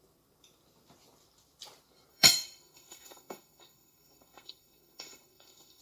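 A metal spoon clatters once, loudly, on a plate, among a few softer clicks and knocks of eating and handling tableware.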